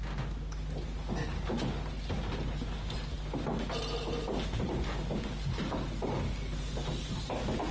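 Footsteps and shuffling of several people walking across a stage floor, in irregular knocks, over a steady low hum in the hall. A short pitched sound comes in about three and a half seconds in.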